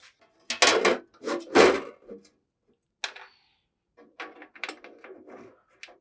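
Sheet-metal housing panel of a laser engraver being handled and set into place: two loud metallic clatters about a second in, a sharp click a little after the middle, then a run of lighter taps and rattles as the panel is fitted.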